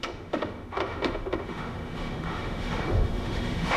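Tall plate stack of a BioTek BioStack microplate stacker being set onto its base: several sharp clicks and rattles in the first second and a half, a sliding rub, then one sharp click near the end as it locks into place.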